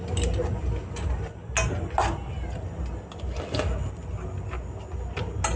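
A metal spoon scraping and clinking against a stainless steel bowl of puffed rice, a handful of separate clinks, one ringing briefly about two seconds in.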